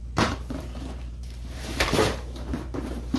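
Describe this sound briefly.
Cardboard appliance box being handled and opened.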